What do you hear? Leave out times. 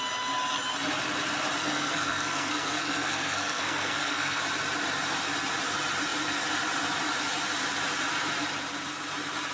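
Band sawmill blade cutting through a hard acacia log, a steady hissing, whining saw noise.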